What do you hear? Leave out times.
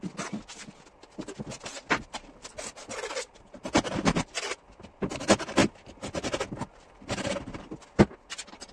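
Leather upholstery cover rustling and scraping as it is handled and pulled over a recliner armchair.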